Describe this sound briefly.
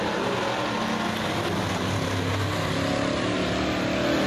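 A pack of dirt-track modified race cars running their crate V8 engines around the oval, the engine notes rising and falling as they go through the turns.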